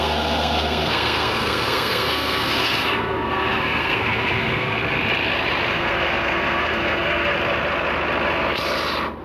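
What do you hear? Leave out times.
Wheat thresher running, driven by a Belarus tractor's diesel engine.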